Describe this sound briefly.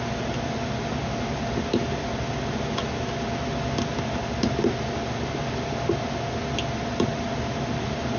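Scattered small, sharp clicks and knocks, about ten in all, from a screwdriver and the plastic parts of a toy's voice box being handled while it is unscrewed, over the steady hum of an electric fan.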